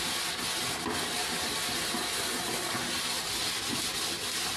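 Kitchen sponge with a scrap of steel wool scrubbing round the inside of an aluminium pot through a gritty paste of sugar and detergent: a steady rough rubbing, with a light tick about a second in. The sugar acts as a mild abrasive to lift blackened, burnt-on residue from the metal.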